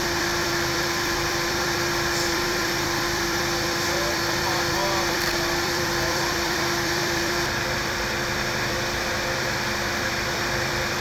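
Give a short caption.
Steady hum of running machinery.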